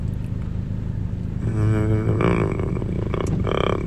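A low, steady rumble runs throughout. About two seconds in, a man's voice starts murmuring or humming softly.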